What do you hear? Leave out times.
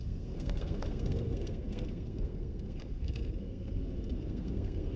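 Mountain bike rolling fast down a dirt trail, heard from a helmet camera: a steady low rumble of wind on the microphone and tyres on dirt, with frequent sharp clicks and rattles from the bike over bumps.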